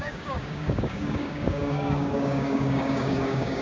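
A vehicle engine idling with a steady low hum, over outdoor street noise and wind on the microphone, with a few brief voices near the start.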